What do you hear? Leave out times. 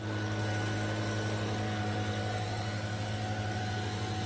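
Gas handheld leaf blower engine catching and revving up.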